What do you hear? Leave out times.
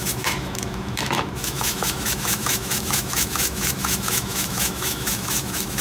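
Lemon pepper seasoning shaken hard from a shaker bottle into a bowl of olive oil.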